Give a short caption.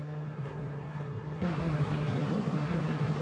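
A steady low machine hum, holding one pitch, over outdoor background noise.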